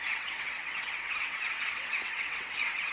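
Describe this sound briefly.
A large flock of western jackdaws calling.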